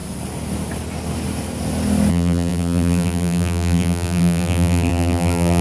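An engine running, its pitch wavering, growing louder from about one and a half seconds in, with a few faint ticks in the middle.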